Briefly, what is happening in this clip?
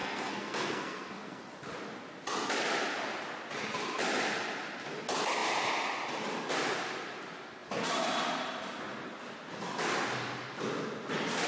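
Squash rally.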